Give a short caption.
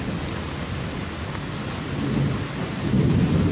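Steady rain with two long rolls of thunder.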